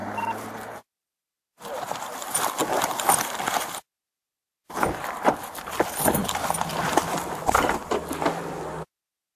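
Hurried footsteps with the rattle and jangle of a police officer's duty-belt gear and body-camera handling noise as he runs to his patrol car and gets in. The audio drops out to dead silence three times, near the start, about halfway through, and for the last second.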